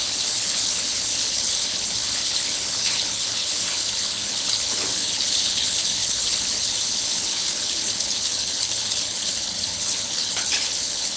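Masala-coated whole fish frying in oil on a hot flat tava griddle: a steady sizzling hiss with a few small pops.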